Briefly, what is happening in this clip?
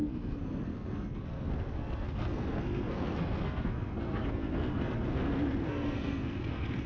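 MX2-class motocross bike engine running hard, its pitch rising and falling over and over as the throttle opens and closes through the track's sections.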